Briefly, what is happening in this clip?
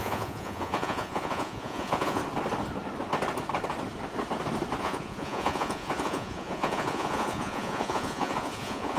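Two Pakistan Railways passenger trains passing each other at speed on adjacent tracks, heard from an open coach door: a loud, continuous rush and rattle of the passing coaches, with wheels clattering over the rail joints.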